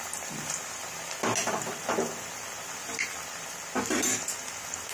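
Spoonfuls of masala peanut pakora batter frying in hot oil in a kadai: a steady sizzle, with a few louder, sharp clattering bursts, the biggest about one and a half and four seconds in, as more batter goes in.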